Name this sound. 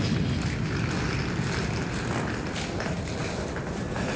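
rumble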